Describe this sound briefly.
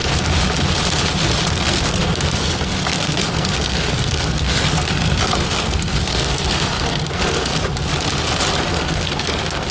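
Heavy rain drumming on a car's roof and windshield, heard from inside the cabin: a dense, steady hiss with many sharp individual drop hits, over a steady low rumble of the moving car.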